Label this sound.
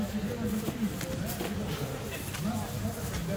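crowd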